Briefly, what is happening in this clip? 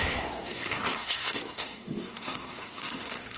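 Plastic 4x4 Rubik's cube being turned by hand, its layers clicking and clacking in quick, irregular runs.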